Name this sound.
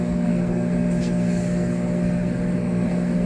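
hum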